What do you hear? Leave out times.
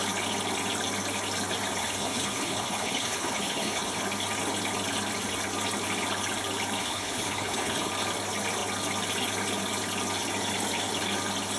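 Beko WTB741R2A front-loading washing machine filling with water: a steady rush of water running into the drum, with a low steady hum under it.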